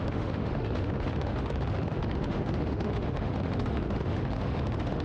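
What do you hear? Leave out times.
Steady wind rushing over a microphone mounted on the hood of a moving car, mixed with the car's road and engine noise.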